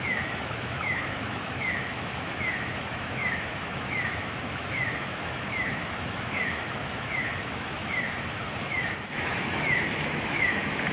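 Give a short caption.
Night jungle ambience.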